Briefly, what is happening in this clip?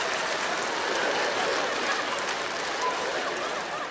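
Theatre audience laughing and applauding.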